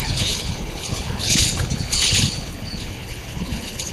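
City street ambience: an uneven low rumble of traffic, with two short hissy rustles about one and a half and two and a quarter seconds in.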